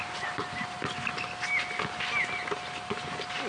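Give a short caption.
A basketball bouncing on an outdoor court now and then, with players' footsteps: sharp single knocks at irregular times. Short high chirps come and go throughout, over a steady faint whine.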